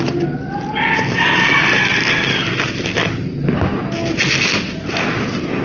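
A rooster crowing once in a long drawn-out call about a second in. After it come a few sharp clicks and plastic crinkling as the bubble-wrap package is handled.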